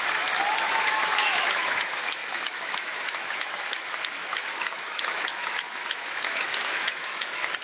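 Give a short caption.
Large crowd applauding steadily: a dense, continuous clatter of many hands clapping.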